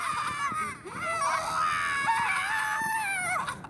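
Several men screaming together in excitement, one long high shout held for about three and a half seconds that breaks off just before the end.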